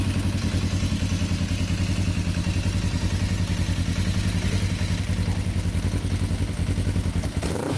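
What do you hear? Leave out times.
Kawasaki ER-5's 498cc parallel-twin engine idling steadily through an aftermarket stainless silencer.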